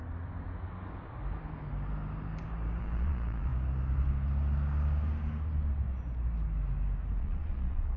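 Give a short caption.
Road traffic on a wide city avenue.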